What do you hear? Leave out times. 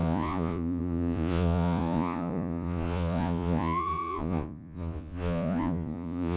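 Armattan Rooster FPV quadcopter's brushless motors and propellers whining, heard from the onboard camera, the pitch swooping up and down sharply with repeated throttle punches.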